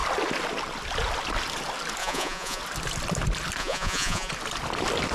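Small rocky brook running and trickling over stones, with scattered light clicks and knocks over it; the sharpest knock comes about three seconds in.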